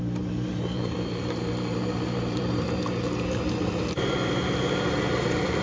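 Sunbeam Mixmaster stand mixer running, its twin beaters whirring through cupcake batter: a steady motor hum that steps up slightly in level about four seconds in.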